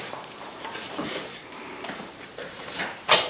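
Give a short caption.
A wooden stick scraping and tapping irregularly along fresh joint compound between gypsum imitation stones, taking off the excess and smoothing the joints.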